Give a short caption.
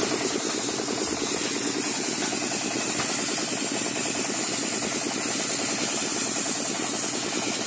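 Wet sandblaster running, its nozzle jet giving a loud, steady hiss of water and abrasive against a steel surface, over a steady machine drone.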